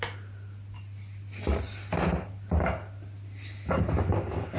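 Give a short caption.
Scattered clinks and knocks of tools and steel parts being handled on a Stihl MS660 chainsaw's body as its bumper spikes are worked on.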